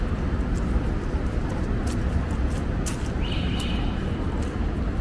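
City street ambience: a steady low rumble of traffic with scattered sharp clicks, and a brief high steady tone about three and a half seconds in.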